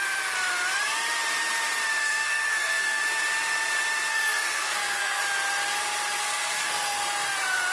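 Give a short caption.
Makita cordless electric chainsaw, a short blip of the trigger.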